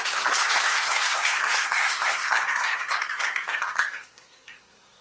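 Audience applauding, many hands clapping at once for about four seconds, then dying away.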